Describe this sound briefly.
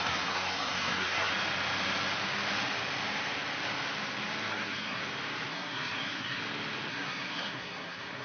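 Log skidder's diesel engine.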